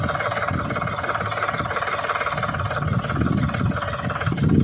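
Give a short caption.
John Deere 5050D tractor's three-cylinder diesel engine running while the tractor is bogged in deep mud.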